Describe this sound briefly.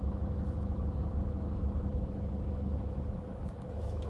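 Car engine running at low speed, heard as a steady low hum from inside the cabin while the car moves slowly through floodwater.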